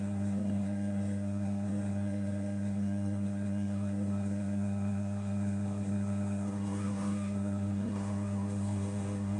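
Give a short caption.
Steady low electric hum with a higher overtone inside an electric train's cab, typical of the transformer and auxiliary equipment running.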